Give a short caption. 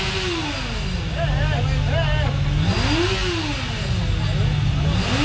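A motorcycle engine revved repeatedly.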